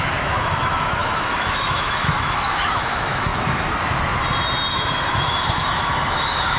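Volleyball match in a gym: scattered ball thuds and knocks over a steady crowd murmur, with one sharper hit a little past two seconds in.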